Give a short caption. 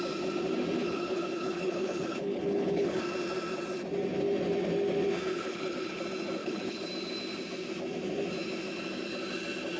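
Bandsaw running steadily as its blade cuts through a G10 handle-scale sheet.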